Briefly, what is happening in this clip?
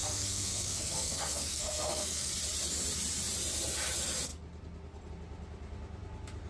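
Compressed-air spray gun hissing steadily as it sprays rubberised anti-rust underbody coating, with a low steady hum beneath.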